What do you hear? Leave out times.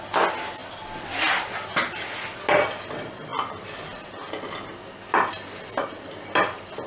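Wooden spoon and frying pan clattering as cooked beef cubes are scraped out of the pan into a glass dish: irregular scrapes and knocks.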